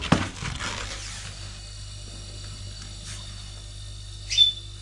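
Compressor of a new TCL refrigerator running with a steady low hum on its first start-up. A few knocks in the first second or so, and a short high chirp near the end.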